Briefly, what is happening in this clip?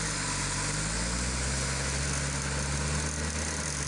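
Four-wheel-drive's engine idling.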